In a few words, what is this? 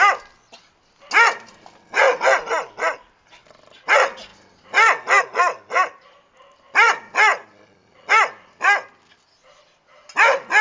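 dog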